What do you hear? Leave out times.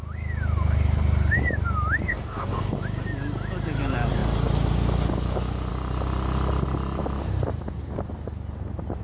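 Motorcycle riding along a road, its engine running under the steady buffeting of wind on the microphone.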